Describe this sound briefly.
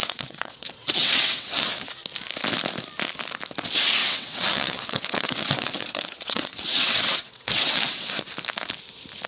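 Dry sand-cement-clay balls being crushed and crumbled by hand, giving a gritty crackling as the pieces break and the grit and powder pour down.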